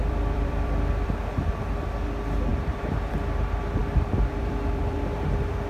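Heavy wellsite machinery at a coiled tubing rig running steadily: a low engine rumble with a steady whine over it, joined by scattered low knocks from about one and a half seconds in.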